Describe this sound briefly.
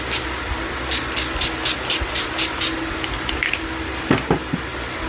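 Fine-mist setting spray bottle spritzed onto the face in quick succession.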